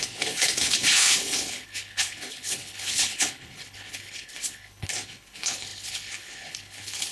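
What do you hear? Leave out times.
Masking tape peeled off a wooden strip-built panel whose strips were glued with epoxy the day before: short, irregular ripping and crinkling rasps.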